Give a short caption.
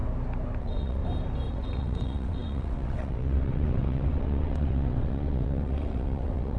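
A coach bus's diesel engine idling close by: a steady low rumble with a constant hum.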